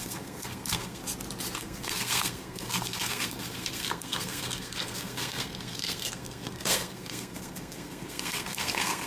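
Newspaper wrapping crinkling and tearing as it is pulled open by hand in irregular short rustles, with one sharper click about six and a half seconds in.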